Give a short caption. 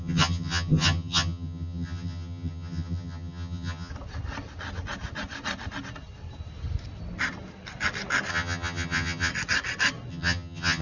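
Hand-held carbide scraper blade scraping rust off the steel crankshaft of an International Type M hit-and-miss engine, in runs of quick back-and-forth strokes with short pauses between them.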